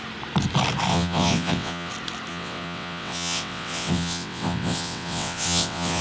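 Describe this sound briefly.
A paint roller rubbing over plywood, with scattered clicks and knocks.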